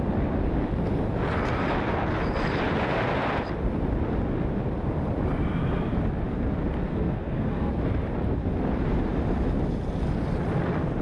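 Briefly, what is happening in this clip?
Wind from downhill speed buffeting the microphone of a body-worn action camera on a skier: a loud, steady low rumble.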